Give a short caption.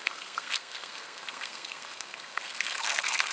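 Water streaming and trickling from handfuls of cleaned goat intestine squeezed out over a steel bowl of water.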